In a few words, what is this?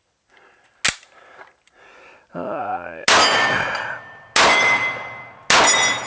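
pistol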